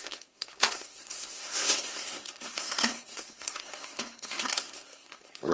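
Thin plastic shopping bag crinkling and rustling as it is handled, in irregular crackles.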